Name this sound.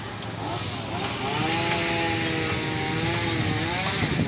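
chainsaw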